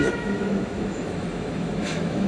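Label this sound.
car horn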